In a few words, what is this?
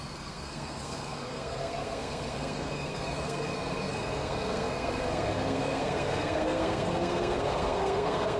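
tram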